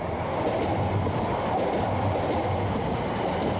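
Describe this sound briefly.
Train approaching and passing close by.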